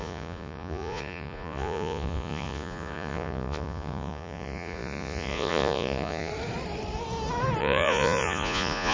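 Small nitro engine of a Traxxas Slayer RC truck revving up and down with a high, buzzing note. A couple of faint short revs come early on, then louder rising and falling revs from about three-quarters of the way in, held high near the end.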